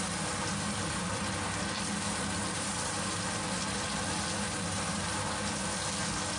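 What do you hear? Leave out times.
Squid frying in bubbling oil in a wok, a steady sizzle, over the constant hum of a kitchen range hood fan.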